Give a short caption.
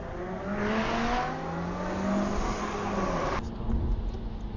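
Car engine accelerating hard.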